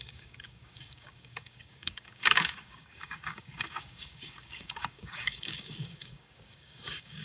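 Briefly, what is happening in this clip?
Mule deer bucks fighting, their antlers clacking and grinding together amid rustling dry grass.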